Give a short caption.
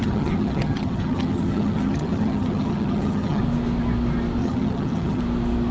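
Steady hum of a stationary Metrolink commuter train, heard from inside a passenger car: a constant low drone with an even rush of noise, and a few faint clicks.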